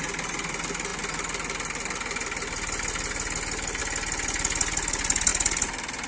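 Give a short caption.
Massey Ferguson 241 DI tractor's three-cylinder diesel engine running steadily as the tractor works its rear-mounted hydraulic loader bucket into a dung pile.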